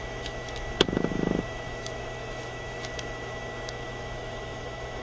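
Steady electrical hum and fan whirr from a running SCR pulse-circuit and electrolysis setup with its cooling fan, under a faint steady high whine. A sharp click a little over half a second in is followed by a brief buzz lasting about half a second.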